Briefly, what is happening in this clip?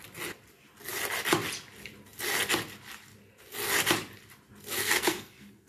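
Kitchen knife slicing through a head of napa cabbage on a cutting board.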